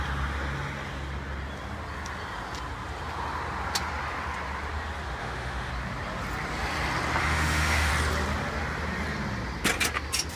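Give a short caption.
Road traffic: a steady low engine hum.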